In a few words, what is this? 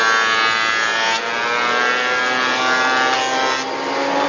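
power tools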